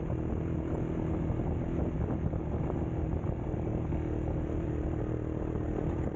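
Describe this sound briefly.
Motorcycle engine running steadily under way, its pitch drifting slowly.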